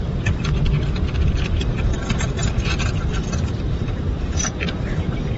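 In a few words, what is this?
antenna pole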